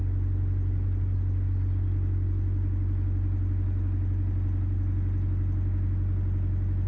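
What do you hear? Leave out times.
Narrowboat's inboard diesel engine running steadily at slow cruising speed, a constant low hum with no change in pitch.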